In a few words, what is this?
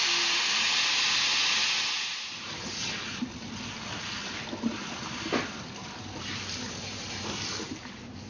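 hair steamer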